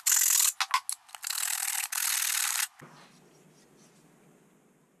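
Hand sanding the edge of a G10 (FR4) fiberglass sheet with a sandpaper-covered wooden block: a series of quick, scratchy back-and-forth strokes that stop abruptly about three seconds in.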